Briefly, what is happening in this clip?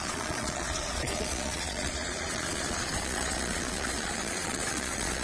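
Spring water gushing from a fountain's spout into a stone trough.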